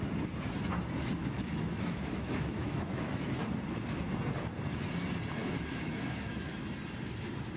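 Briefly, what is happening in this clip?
Empty freight flatcars of a steel train rolling past close by, wheels clacking over the rail joints.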